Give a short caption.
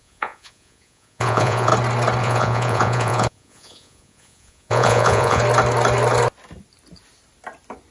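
Electric sewing machine stitching in stop-start runs.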